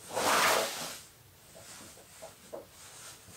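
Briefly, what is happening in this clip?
Karate gi fabric swishing in short bursts as arm blocks are thrown, about ten separate swishes with near silence between them.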